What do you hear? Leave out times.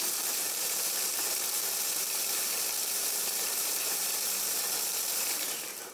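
Electric mini chopper grinding whole dry spices (peppercorns, cloves, cinnamon, cumin, coriander, fennel) to a powder. It runs in three long presses with short stops between, and each press begins with a rising whine as the motor spins up.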